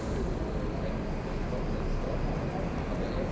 Schmidtstedter Str., Erfurt, Deutschland - Erfurt Main Station Forecourt 3
*Recording in AB Stereophony.
Morning activity building up: Scattered conversations, trolley wheels on paved floor, vivid footsteps, people, bus and tram engines and wheels, and subtle birds.
The space is wide and feels wide. It is the main arrival and transit point in Thuringia`s capital city of Erfurt. Outdoor cafes can be found here.
Recording and monitoring gear: Zoom F4 Field Recorder, RODE M5 MP, Beyerdynamic DT 770 PRO/ DT 1990 PRO.
Thüringen, Deutschland, 16 July 2020, 08:38